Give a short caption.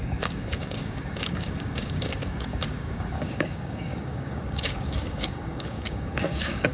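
Broth boiling in a metal pot on a portable gas stove: a steady low rumble.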